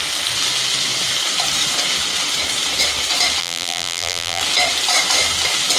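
Oil sizzling steadily as chopped tomatoes and shallots fry in a steel kadai, with a few faint scattered clicks.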